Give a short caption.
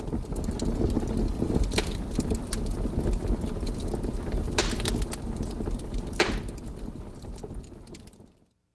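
Wood fire burning.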